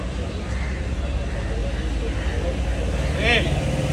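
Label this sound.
traffic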